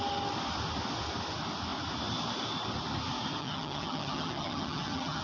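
Steady road traffic noise: a continuous rumble and hiss of passing vehicles.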